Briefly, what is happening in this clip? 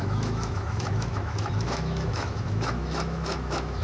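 HP inkjet printer printing a test page.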